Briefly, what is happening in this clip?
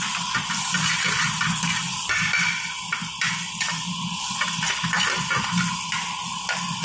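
Lumps of fat sizzling as they fry in a steel pan.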